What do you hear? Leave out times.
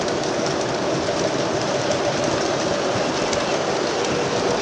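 O-gauge model freight trains running on the track: a steady rolling hum of wheels and motors with light ticking over the rails.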